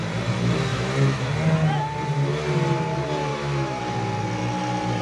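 Two 100cc single-cylinder commuter motorcycle engines revving hard under load as the bikes pull against each other in a tug-of-war, with voices shouting over them.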